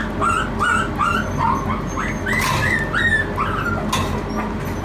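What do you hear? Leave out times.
Maltese puppies whimpering.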